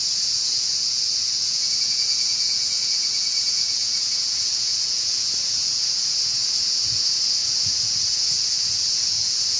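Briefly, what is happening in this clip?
Cicada chorus, a steady high-pitched shrilling, with higurashi (evening cicadas) calling over it in rapid pulsed 'kana-kana-kana' trills. Faint trills come and go.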